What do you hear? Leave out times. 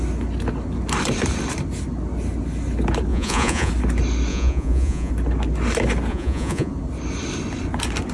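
Plastic sleeve pages of a ring binder being turned one after another: crinkling rustles of the plastic with a few light clicks and taps, over a low steady hum.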